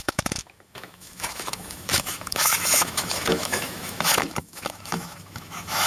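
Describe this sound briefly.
Close handling noise from hands and a small plastic toy.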